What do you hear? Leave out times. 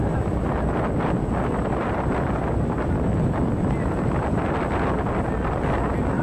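Wind buffeting the microphone on the deck of a moving passenger ferry, over the steady low rumble of the ferry's engines.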